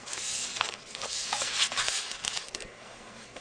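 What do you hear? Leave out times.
Paper and cardboard packaging of a laptop box being handled.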